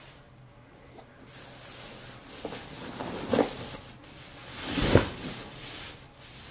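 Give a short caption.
Black polythene bags rustling and crinkling as they are handled and shifted inside a cardboard box.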